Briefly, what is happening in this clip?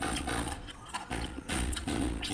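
Close-up chewing and crunching of rujak buah, crisp raw fruit pieces in spicy palm-sugar sauce, with wet mouth sounds.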